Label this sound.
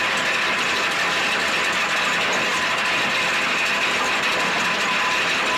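anchor chain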